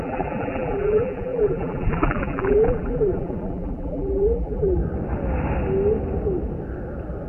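A dove cooing in a steady series of short, low, hooked coos, about one a second, with a couple of sharp clicks about two seconds in.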